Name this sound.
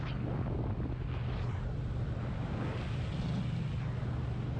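motorcycle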